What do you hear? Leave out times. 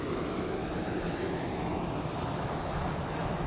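McDonnell Douglas MD-80-series airliner on landing approach.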